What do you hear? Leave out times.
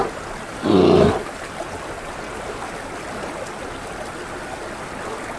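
A bear roaring, about fifteen short roars in quick succession.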